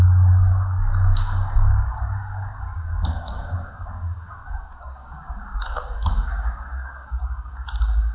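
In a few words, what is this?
computer mouse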